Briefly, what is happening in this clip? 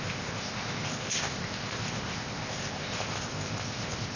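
Steady rushing of a mountain river, with a few scattered crackles and sharp clicks over it.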